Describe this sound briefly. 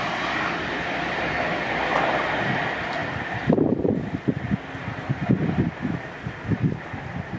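A train passes through a closed level crossing.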